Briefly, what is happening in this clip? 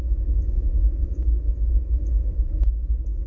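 Wind buffeting a GoPro Hero4 Session's microphone on a moving bicycle.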